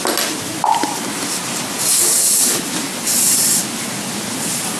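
Yarn drawn through crochet chain stitches, rubbing against the stitches in two short hisses: the louder about two seconds in, a shorter one a second later. A couple of small clicks come before them in the first second.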